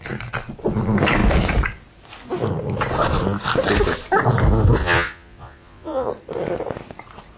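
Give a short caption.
Two Boston terriers growling and giving short barks at each other as they fight, in irregular bursts with brief pauses between.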